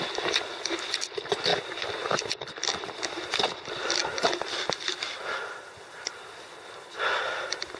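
A climber's footsteps on rocky ground: irregular clicks and scrapes, with breathing between them and a quieter stretch past the middle.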